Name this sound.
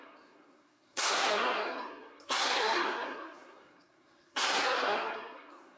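pistol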